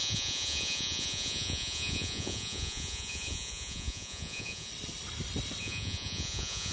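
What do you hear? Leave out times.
Wind buffeting the microphone in irregular low rumbles, over a steady high hiss.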